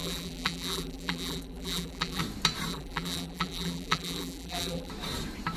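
Honeywell XNX transmitter's threaded metal front cover being screwed on by hand: a scraping, rubbing sound broken by many irregular sharp ticks.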